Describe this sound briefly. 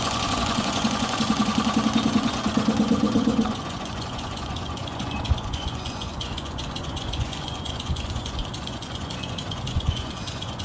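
Small three-cylinder radial model steam engine running on compressed air, with a fast, even clatter of exhaust puffs and a steady whine.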